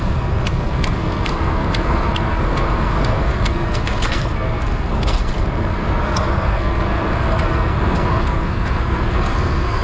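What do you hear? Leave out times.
Steady rumble of wind and rolling noise on a bike-mounted camera during a bicycle ride, with a faint even hum and frequent small clicks and rattles from bumps in the pavement.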